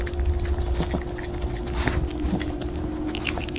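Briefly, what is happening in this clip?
Small dog biting and chewing a homemade beet dog cookie, with irregular crisp crunches and clicks of teeth throughout. A faint steady hum lies underneath.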